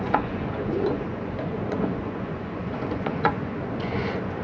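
A knife blade cutting and scraping at the rubber insulation of a thick electrical cable, with scattered small clicks and a few sharper ticks as the blade and metal lug catch.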